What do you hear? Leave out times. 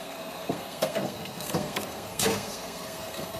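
Steady hum of a running punch press at a hinge-part stamping die, with a string of irregularly spaced sharp metallic clicks and knocks.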